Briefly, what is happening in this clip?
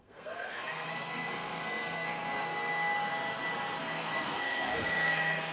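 Two small hairdryer fan motors on a homebuilt hovercraft, run from 9-volt batteries, spinning up with a rising whine and settling into a steady whir.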